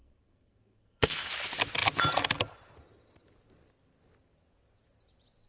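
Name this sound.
rifle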